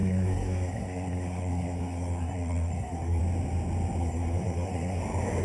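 Road traffic going by: vehicle engines running with a steady low rumble.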